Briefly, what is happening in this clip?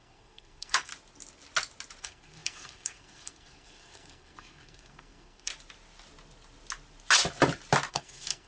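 Scattered plastic clicks and crackles from handling and prying apart the plastic housing of an RMG-1 tape-head demagnetizer.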